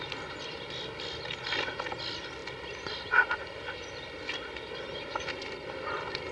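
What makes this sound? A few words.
ambience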